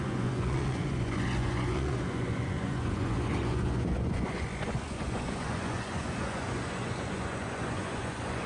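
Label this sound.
dirt bike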